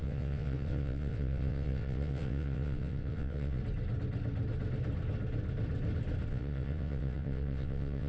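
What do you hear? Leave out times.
Lister SR1 single-cylinder diesel engine of a 1979 Smalley 5 excavator running steadily while the machine digs, heard from inside the cab.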